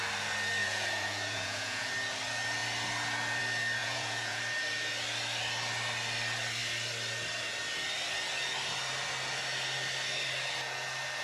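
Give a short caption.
Anko hairdryer running on its high 1600-watt setting: a steady rush of air with a thin high whine.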